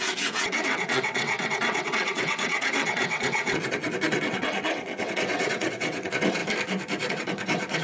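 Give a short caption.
Flat hand file rasping over the rusted steel of old Unior pincers clamped in a bench vise, in rapid, steady back-and-forth strokes.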